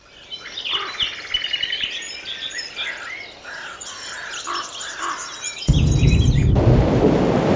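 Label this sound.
bird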